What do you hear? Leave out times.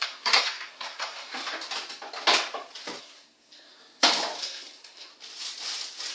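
Rummaging through a freezer: frozen tubs and packets knocking and clattering.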